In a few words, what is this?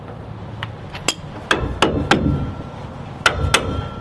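impact wrench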